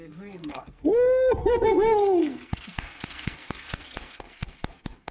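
A man's loud, drawn-out vocal cry, then hand clapping, about five claps a second, through the last three seconds.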